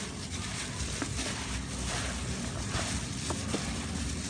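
Thin plastic gloves crinkling and rustling, with soft patting, as hands toss chicken pieces in dry flour. A steady low rumble runs underneath.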